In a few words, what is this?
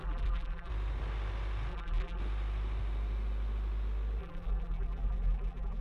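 car engine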